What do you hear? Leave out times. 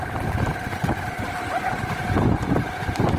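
Engine of a vehicle travelling along the road at a steady speed.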